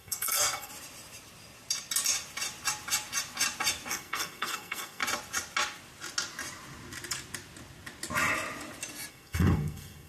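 Small hand hex driver turning screws into a metal RC car chassis plate to mount the steering posts: a sharp clack about half a second in, then a run of quick, light metallic clicks, about four a second, and a duller knock near the end.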